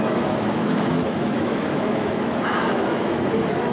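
Factory-floor machine noise in an electric-drive assembly line: a steady din with a single knock about a second in and short hisses.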